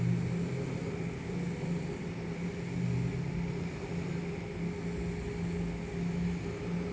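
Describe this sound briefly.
A DC TIG welding arc from an Everlast Powertig 250EX burning steadily at about 175 amps while a bead is run on 304 stainless steel pipe: an even hiss with a steady low hum.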